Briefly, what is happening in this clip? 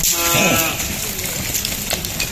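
Sheep bleating.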